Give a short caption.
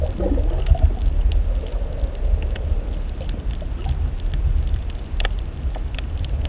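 Underwater sound heard through a camera's waterproof housing: a steady low rumble with scattered sharp clicks.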